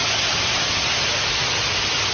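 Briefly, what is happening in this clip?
Heavy hail falling steadily, a dense unbroken hiss of hailstones hitting the ground, steps and railings.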